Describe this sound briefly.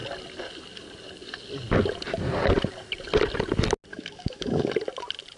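Underwater sound picked up by an action camera held below the surface on a coral reef: muffled gurgling and sloshing that swells a few times, over a constant fine crackle of small clicks.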